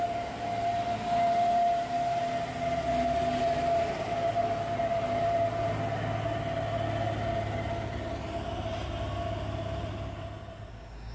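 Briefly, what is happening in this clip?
A heavy truck's engine labouring up a steep climb.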